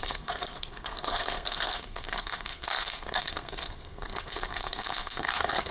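Foil trading-card pack wrapper being peeled open and crinkled by hand, a run of irregular crackles and rustles as the cards are worked out.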